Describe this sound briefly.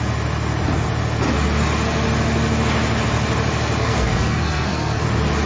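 Hydraulic power unit of a scrap car baler running steadily: a low mechanical hum with a faint high whine that dips in pitch and recovers several times as the press lids work.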